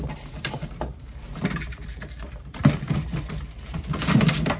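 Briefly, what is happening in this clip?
Scattered clicks and knocks with bursts of rustling.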